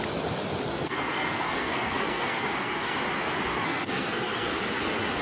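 Rushing water of a rocky mountain stream and small waterfall, a steady loud rush. About a second in, the sound changes abruptly and becomes higher and hissier.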